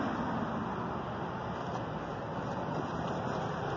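Steady outdoor background noise: an even low rushing sound with no distinct events.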